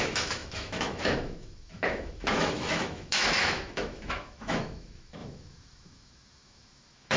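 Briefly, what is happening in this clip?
Repeated bangs and clatter of corrugated metal siding being knocked and pried at with a hand tool to free it from the staples along the top of the stud wall. The blows come in uneven runs.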